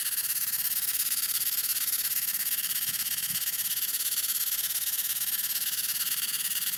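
Stuart 10V single-cylinder model steam engine running on compressed air: fast, even exhaust beats over a steady hiss of air. The engine is new and tight, being run in so that it spins more freely.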